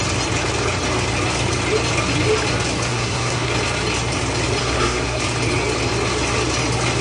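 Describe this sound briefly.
Steady, even hum of bakery machinery running, with a hand stirring sugar into water in a stainless steel trough to dissolve it.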